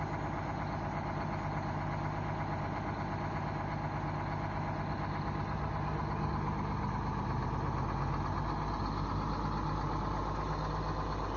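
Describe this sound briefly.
1972 Pirsch fire engine running at a steady idle.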